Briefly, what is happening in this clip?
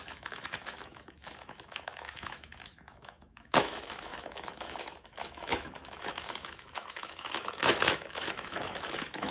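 Thin clear plastic packaging crinkling and rustling as it is handled and pulled apart.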